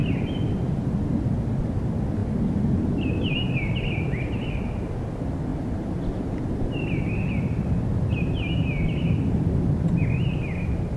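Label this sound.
bird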